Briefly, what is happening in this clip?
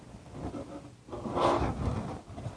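Styrofoam panel being pushed across a hot wire cutting table, a few soft, uneven rubbing and scraping sounds of polystyrene sliding on the table.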